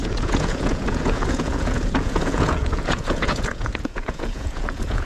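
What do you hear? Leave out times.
Bicycle ridden fast down a dirt trail: tyres crunching and the bike rattling over the ground in a dense stream of small knocks, with wind buffeting the microphone.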